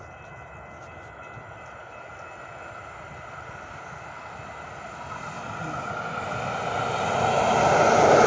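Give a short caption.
CTrain light-rail train passing close by on its track.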